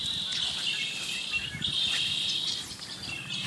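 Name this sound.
animal call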